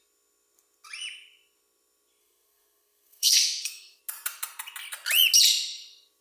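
Cockatiel calling: a faint short chirp about a second in, then a loud harsh screech, a quick run of clicking chatter, and a second loud screech with rising and falling whistled notes.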